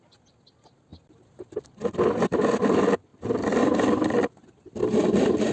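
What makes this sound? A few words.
hand saw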